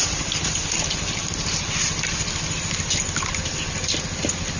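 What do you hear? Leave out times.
Small splashes, drips and sloshing from water in a clay pot as a hand works in it, with scattered light knocks.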